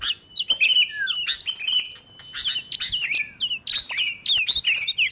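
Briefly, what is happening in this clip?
Bird-lure recording of many small songbirds calling at once: dense, overlapping chirps, trills and short whistles with no real pause.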